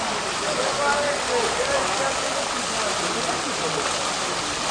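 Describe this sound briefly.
Water from a stone fountain splashing over its rocks into the basin, a steady rush that grows gradually louder, with people's voices chattering around it.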